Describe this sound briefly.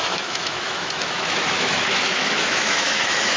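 Model trains running on a model railway layout.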